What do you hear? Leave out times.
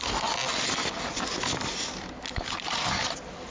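Fabric curtains rustling and scraping close to the microphone as they are pushed aside, with a run of quick clicks.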